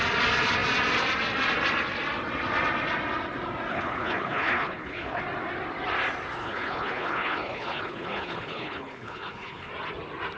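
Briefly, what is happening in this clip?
The Jetsmunt M210 turbine of a 1/5-scale model Dassault Rafale jet is heard in flight, a high whine over rushing jet noise.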